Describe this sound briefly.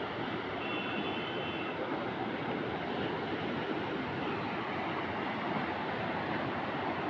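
Muddy floodwater rushing fast down a rain-swollen channel: a loud, steady torrent.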